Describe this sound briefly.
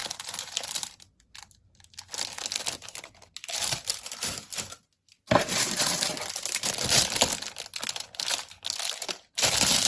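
Clear plastic bags crinkling as bagged plastic model-kit sprues are handled and lifted out of a cardboard box, in stretches of rustling broken by several short gaps.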